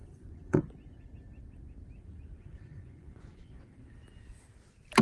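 Two sharp, hollow knocks of a kayak paddle striking the side of a canoe, one about a second in and one near the end, the second a little louder, over a low steady rumble.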